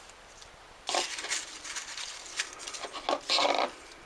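Folded paper slips rustling and crinkling as they are handled, in two bursts: one about a second in and a louder one near the end.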